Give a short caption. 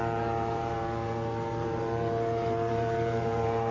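A ship's horn sounding one long, steady blast, a chord of several notes held unchanged.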